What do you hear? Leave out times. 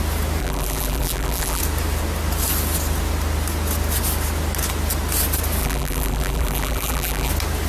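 A folded paper banknote crinkling and crackling as fingers press and crease its folds: faint scattered rustles with a few sharper crackles.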